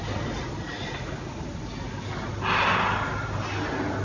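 A man breathing hard while recovering between sets of push-ups, with one loud exhale lasting about a second, starting about two and a half seconds in. A steady low hum runs underneath.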